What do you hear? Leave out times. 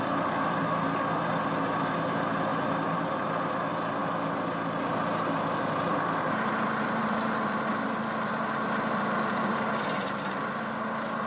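Drovosek DS-80BD7 garden branch chipper's 7 hp petrol engine running steadily at speed while branches are fed in and chipped, with a few sharp cracks of wood.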